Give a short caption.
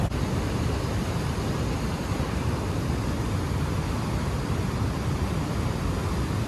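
Steady rush of churning whitewater pouring out of a river dam's gates into the tailwater.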